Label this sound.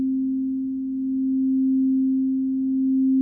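singing bowl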